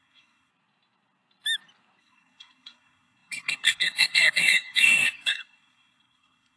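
Osprey calling: one sharp whistled chirp about one and a half seconds in, then a rapid run of about ten loud whistled chirps, each rising and falling in pitch, over about two seconds.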